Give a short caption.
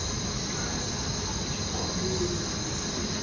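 Steady high-pitched insect trilling.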